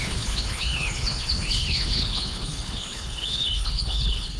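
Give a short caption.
Forest ambience: birds calling with short, repeated arched whistles and quick trills over a steady high-pitched hum and a low rumble.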